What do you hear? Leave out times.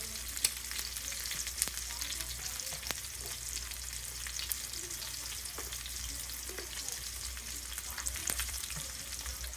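Ribeye steak searing in hot oil in a cast iron skillet: a steady sizzle with small pops and crackles throughout, over a low steady hum. The steak is still cooking on its first side, not yet released from the pan.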